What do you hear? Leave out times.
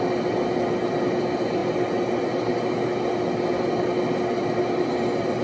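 A fan running with a steady whir and a constant low hum.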